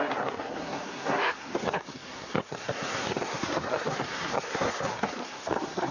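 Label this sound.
snowboard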